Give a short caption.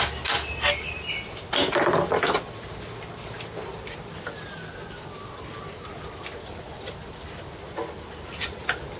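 Light metal-on-metal taps on the milling machine's headstand guide piece, knocking it into alignment.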